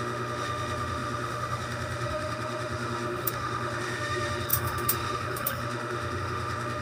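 A steady faint background hum made of several fixed tones, with a few light sharp clicks about halfway through.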